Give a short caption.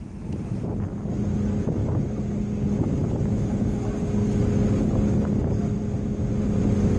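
Damen ASD 2411 harbour tug's twin 16-cylinder turbocharged Caterpillar diesels running, a steady hum with a high whine over wash and wind noise on the microphone.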